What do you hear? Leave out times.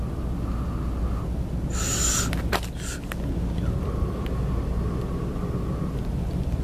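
Outdoor ambience: a steady low rumble.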